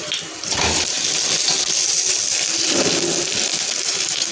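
Grated potato and egg batter frying in oil on an iron tawa: steady sizzling with many small crackles, louder for a moment about a second in.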